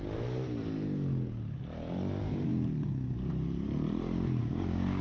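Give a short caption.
Yamaha Blaster's single-cylinder two-stroke engine revving up and easing off again and again.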